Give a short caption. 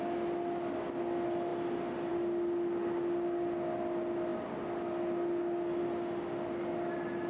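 Electric multiple-unit train standing at a platform, its on-board equipment giving a steady hum with a clear tone.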